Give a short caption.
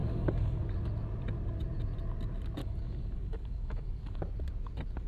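Small scattered clicks and taps from soldering the pins of a 2030 amplifier IC on a home theater board and handling the board, over a steady low background rumble.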